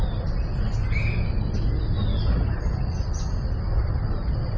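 Birds chirping in short, scattered calls over a steady low rumble and a constant high-pitched drone.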